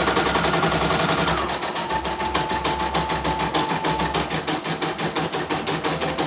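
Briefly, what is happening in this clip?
CNY E900 portable embroidery machine stitching a design: a rapid, even clatter of the needle with the hoop stepping under it, over a faint motor whine.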